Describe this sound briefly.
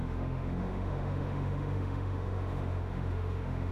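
BMW R1200GS boxer-twin engine with a loud exhaust running at low revs, the bike riding slowly, its pitch wavering and rising slightly now and then.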